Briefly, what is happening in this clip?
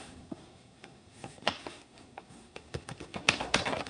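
Paper rustling and crinkling as a handmade paper blind bag is handled and opened: a string of irregular crackles and rustles, bunched more densely at a few moments.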